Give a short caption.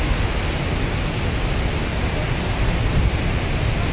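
Steady, loud rush of a fast-flowing river's rapids and the waterfall above them, water churning over rocks.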